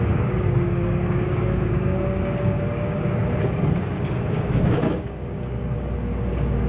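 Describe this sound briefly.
MAN NL222 city bus under way, heard from inside the passenger cabin: the drivetrain's whine rises and falls in pitch as the bus speeds up and slows, over steady road and engine noise.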